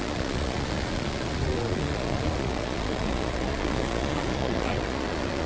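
Violent storm: a steady, loud rush of wind and heavy driving rain.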